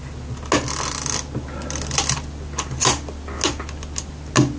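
Sharp mechanical clicks from an Exakta Varex VX and its preset Carl Zeiss Jena Biotar lens being worked: a click with a short rasp about three-quarters of a second in, then a few single clicks, including a pair about half a second apart near three seconds. The pair fits the camera's two-stage release, the lens stopping down first and then the shutter firing.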